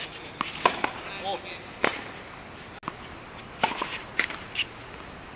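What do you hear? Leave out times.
Tennis rally on a hard court: repeated sharp pops of racket strings striking the ball, with the ball bouncing on the court and footsteps between shots.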